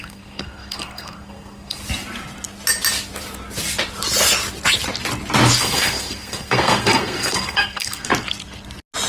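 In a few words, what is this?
clam shells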